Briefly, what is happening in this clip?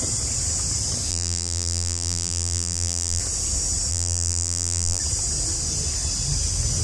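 Steady, high-pitched drone of a forest insect chorus, unbroken throughout, over a steady low rumble.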